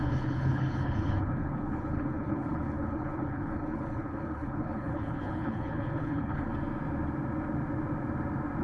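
Steady road and engine noise inside a Porsche Cayenne S driving on a snow-covered highway, picked up by a dashcam microphone; a low drone drops away about a second in.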